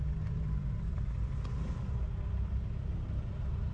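Modified Volkswagen Lupo with a twin-tip exhaust, its engine running steadily at low revs as the car crawls along, heard mostly as a low exhaust note.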